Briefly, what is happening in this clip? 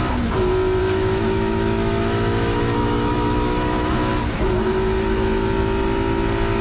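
Vauxhall Firenza special saloon race car's engine at racing speed, heard from inside the cabin.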